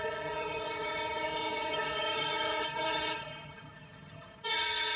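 Train horn sounding a long, steady blast that ends a little past halfway, then a second, louder blast near the end: a locomotive's warning as it approaches a level crossing.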